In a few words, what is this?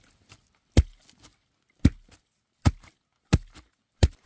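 chopping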